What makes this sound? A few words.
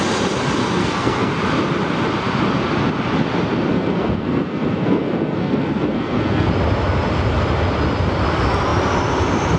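jet engine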